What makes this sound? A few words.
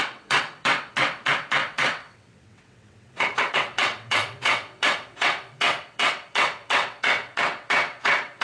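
hammer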